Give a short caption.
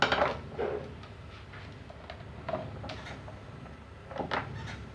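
Clacks and knocks of fan parts being handled on a workbench: the electric fan motor and the plastic fan body bumping against each other and the bench. The knocks come in scattered groups.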